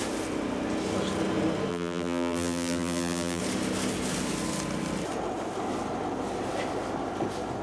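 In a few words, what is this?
plastic bag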